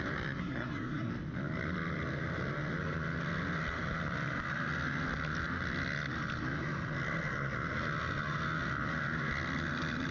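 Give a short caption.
Race ATV (quad) engine running hard at high throttle, heard from a camera mounted on the machine as it races away with other quads.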